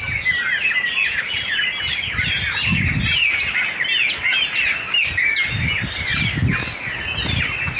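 Many small birds chirping and singing together in a dense chorus of short, quick chirps, with a few soft low rumbles underneath.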